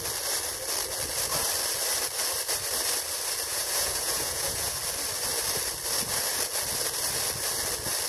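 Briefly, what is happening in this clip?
Steady FM radio static hiss from a TEF6686 receiver tuned where reception is weak or absent.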